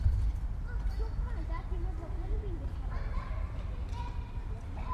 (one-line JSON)
{"title": "Stallschreiberstraße, Berlin, Deutschland - new building quarter", "date": "2020-11-08 15:55:00", "description": "yard ambience at the newly build residential area near Jakobstr / Stallschreiberstr. A few kids playing, echos of their voices and other sounds, reflecting at the concrete walls around.\n(Sony PCM D50, DPA4060)", "latitude": "52.51", "longitude": "13.41", "altitude": "37", "timezone": "Europe/Berlin"}